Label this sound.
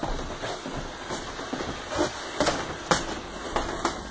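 handling noise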